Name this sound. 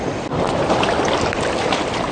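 waves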